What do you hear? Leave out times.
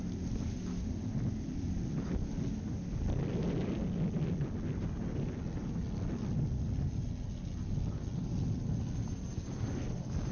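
Motorboat engines running over a dense low rumble of wind and water.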